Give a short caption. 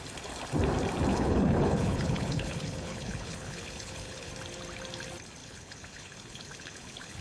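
Steady rain falling, an even hiss of drops.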